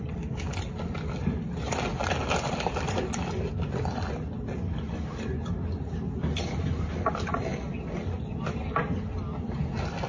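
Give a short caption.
Plastic snack bags crinkling and rustling as they are handled, with intermittent crunchy chewing of fried chicken-intestine snack and a couple of sharp clicks.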